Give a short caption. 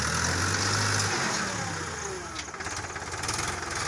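Small tractor's engine running steadily while it works a loader attachment.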